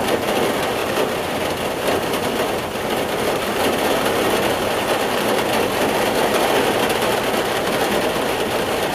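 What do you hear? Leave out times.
Rain falling on a car, heard from inside the cabin: a steady, dense patter of many small drops on the roof and windshield.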